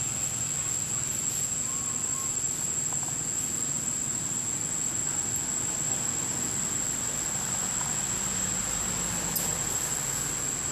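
Insects droning with one steady, unbroken high-pitched tone over a low background rumble, with a single faint click about nine and a half seconds in.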